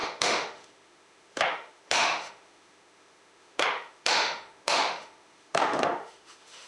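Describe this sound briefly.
Steel claw hammer driving 1½-inch common nails into a small wooden block, starting the nails until their points just peek through.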